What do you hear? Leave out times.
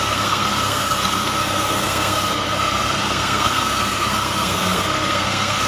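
Sawmill band saw running and ripping a hollow acacia log into boards, a steady whine with a hiss of cutting.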